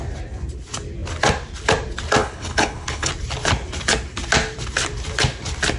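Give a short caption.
A large deck of reading cards being shuffled by hand, overhand: an irregular run of light slaps and flicks as packets of cards drop from one hand onto the other.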